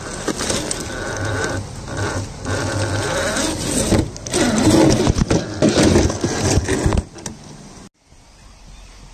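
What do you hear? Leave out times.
Radio-controlled scale crawler driving, its electric motor and gears whining and shifting in pitch with the throttle.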